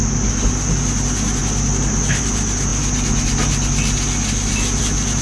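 A steady high-pitched whine or trill over a low hum, unchanging throughout, with faint scratchy touches from a cotton swab scrubbing a circuit board.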